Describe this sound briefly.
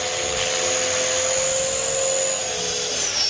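KDS 450 electric RC helicopter in flight: a steady high whine from its motor and rotor, the pitch dipping briefly a few times.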